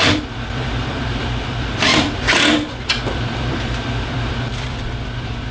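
Cordless drill driving screws into a hairpin leg's mounting plate in short bursts: two quick pairs, one right at the start and one about two seconds in, over a steady low hum.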